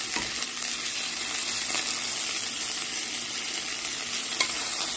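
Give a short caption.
Hot peanut oil sizzling steadily in a frying pan of browned quail, with a few faint clicks of metal tongs as the birds are moved.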